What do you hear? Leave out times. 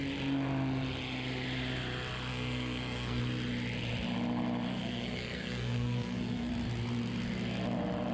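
Hot-water pressure washer running, its jet hissing against an excavator's cab and bodywork, the hiss swelling and fading as the wand sweeps.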